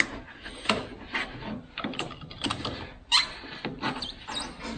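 Razor knife cutting through an old, dried rubber window seal around the rear glass, squeaking and scraping in short irregular strokes, about one or two a second, the loudest a little past three seconds in.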